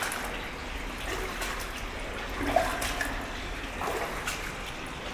Nivelles, Belgium - Walking in the sewers
Walking in the Nivelles sewers. Its very very dirty and theres rats everywhere. Im worried about this, it could be dangerous. Thats why Im walking slowly.